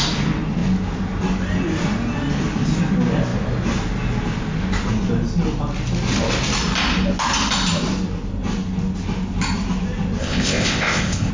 ringo - cafe ambience, gone
Ringo Cafe, saturday early afternoon, cafe ambience, almost intimate sounds of a place that will have gone missing soon.
(Sony PCM D50, DPA4060)